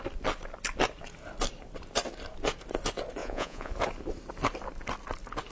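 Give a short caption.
Close-miked mouth sounds of eating raw marinated shrimp: continual biting, chewing and crunching.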